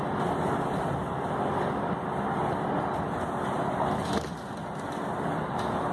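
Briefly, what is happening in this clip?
Steady road and engine noise of a car driving at highway speed, heard from inside the moving car.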